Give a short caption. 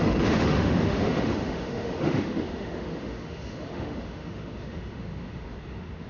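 Covered hopper cars of a CSX freight train rolling past close by.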